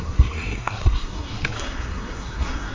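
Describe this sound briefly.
Footsteps on a dirt and leaf-litter bush track, over a low rumble.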